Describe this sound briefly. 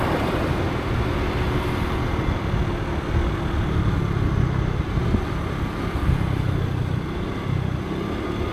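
Road noise from a moving vehicle, with wind rumbling unevenly on the microphone.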